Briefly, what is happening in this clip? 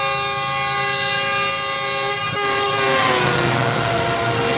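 Karakoram Express locomotive horn held in one long blast as the train comes through the station.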